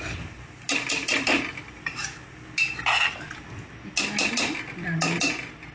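Steel ladle stirring curry in an aluminium pressure cooker, clinking and scraping against the pot's sides and base in short bursts.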